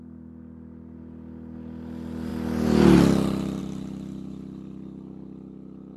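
A motor vehicle passing at a steady engine speed: its engine note swells to its loudest about two and a half seconds in, dips in pitch as it goes by, then slowly fades away.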